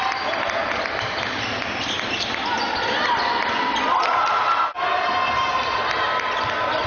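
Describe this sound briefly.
Sound of an indoor basketball game: the ball bouncing on the court amid continuous crowd noise and voices in the hall.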